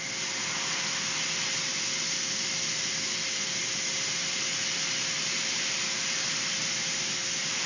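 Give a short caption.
Steady hiss of air escaping from a motorcycle tire while it is handled.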